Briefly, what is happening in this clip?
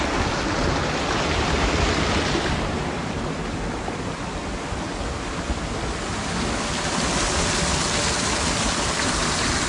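Small forest waterfall.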